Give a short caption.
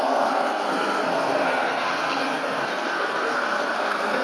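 A steady, even mechanical noise, like a machine running, with no clear rhythm.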